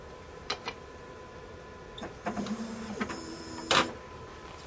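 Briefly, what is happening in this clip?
BioTek Synergy HT plate reader: a couple of light clicks as a 96-well plate sits in the plate carrier.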